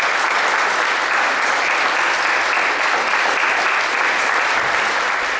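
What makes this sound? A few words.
audience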